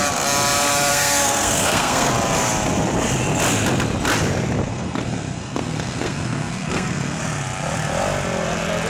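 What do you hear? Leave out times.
A group of motorcycles, supermoto bikes among them, riding past in a bunch with engines revving.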